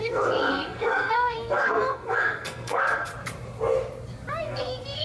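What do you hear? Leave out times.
Dog barking.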